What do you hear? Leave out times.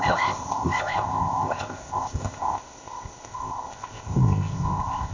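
Plains zebras calling.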